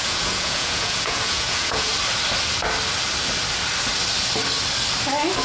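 Seasoned ground beef sizzling steadily in a cast iron skillet as a wooden spoon stirs it, with three sharp knocks of the spoon against the pan, the loudest about two and a half seconds in.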